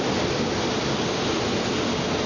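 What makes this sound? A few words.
jet engine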